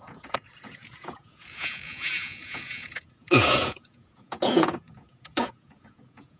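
Fishing reel being worked against a hooked fish: scattered clicks, a rasping stretch about one and a half seconds in, then three short loud bursts, the loudest about three and a half seconds in.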